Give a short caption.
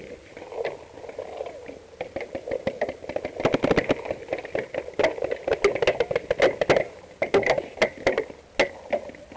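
Paintball markers firing in rapid, irregular strings of sharp pops.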